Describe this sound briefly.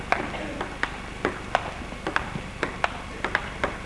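Table tennis rally.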